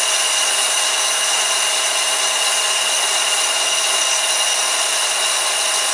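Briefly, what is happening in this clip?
Lathe running under a variable frequency drive with a steady, high whine, while a lathe tool bit takes a continuous scraping cut on the spinning workpiece.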